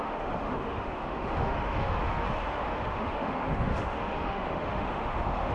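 Steady rushing road noise from cars passing on a multi-lane road, heard while riding along the bike lane beside it, with a heavy low rumble throughout.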